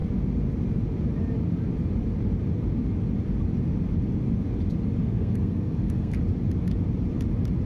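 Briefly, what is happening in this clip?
Steady low rumble of cabin noise inside an Airbus A321 descending on final approach: engine and airflow noise heard through the fuselage.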